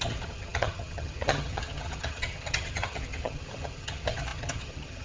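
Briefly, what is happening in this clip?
Typing on a computer keyboard.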